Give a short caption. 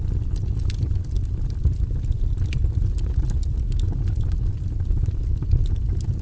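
Split wood logs burning in a brick fireplace: a steady low rumble of the fire with frequent, irregular sharp crackles and pops from the wood.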